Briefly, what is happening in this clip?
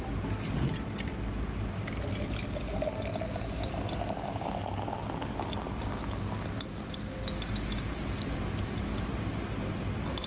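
Canned sparkling water (strawberry bubly) poured into a glass mason jar over ice, fizzing, the pitch of the pour rising as the jar fills.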